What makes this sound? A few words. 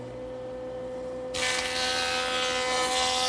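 jointer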